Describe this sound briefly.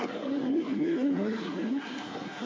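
Off-road racing motorcycle engine under hard riding.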